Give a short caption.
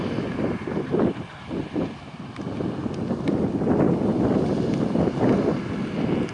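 Wind buffeting the microphone in uneven gusts, over the distant running of a John Deere 6930 tractor pulling a muck spreader.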